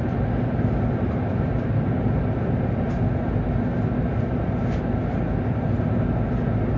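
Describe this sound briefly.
Cabin sound of a Nissan Diesel PKG-RA274MAN city bus under way.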